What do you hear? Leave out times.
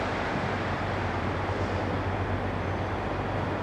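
Diesel locomotive engine running with a low hum as the locomotive approaches slowly, hauling unpowered cars.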